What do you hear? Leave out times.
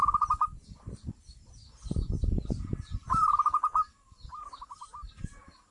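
Zebra dove (perkutut) singing.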